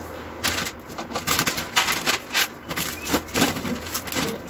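Plastic instant-noodle packet crinkling and rustling as it is handled, a run of irregular crackles.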